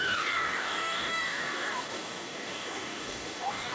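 A young woman wailing in grief over steady heavy rain: one long high cry that rises, holds and falls away, then a second cry beginning near the end.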